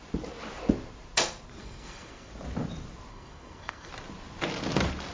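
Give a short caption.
A series of separate knocks and clunks: two soft thuds.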